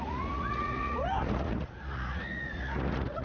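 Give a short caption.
Riders on a swinging fairground thrill ride screaming: several overlapping high screams that rise, hold and fall. Under them is a heavy rush of wind on the microphone as the ride swings.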